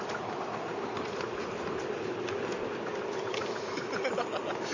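A 7¼-inch gauge miniature steam train running along its track: a steady rumble of wheels on the rails, with scattered light clicks from the rail joints.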